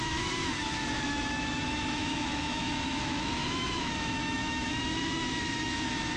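FPV drone's electric motors and propellers whining at a steady cruising throttle, heard from the onboard camera, the pitch dipping a little about half a second in.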